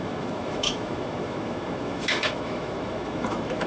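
Hands handling wiring and a plastic wire connector: a soft tick about a second in, then two sharp clicks close together about halfway through, and a few light ticks near the end.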